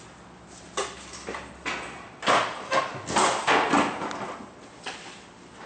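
Knocks, scrapes and rustles of boxes and a bag being handled and shifted by hand, in a quick cluster loudest about two to three and a half seconds in.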